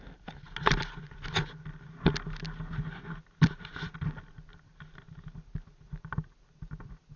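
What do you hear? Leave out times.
Close handling noise of an action camera being moved and set in place: irregular knocks, scrapes and rustles.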